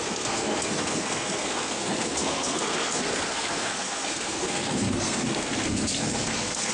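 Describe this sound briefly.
Thunderstorm.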